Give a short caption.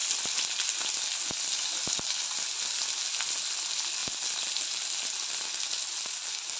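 Chopped onion sizzling in hot oil in a kadai.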